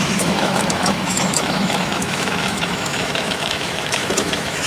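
Outdoor ambience: a steady low hum of distant traffic and surroundings, with light irregular ticks throughout.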